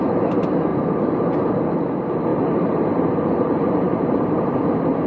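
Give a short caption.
Steady cabin noise of an Airbus A320neo in cruise at 35,000 ft, heard inside the cabin: an even rushing roar of engines and airflow.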